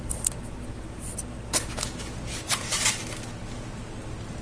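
Foam takeout clamshell container being handled, with a scattering of short creaks, squeaks and rubbing crackles.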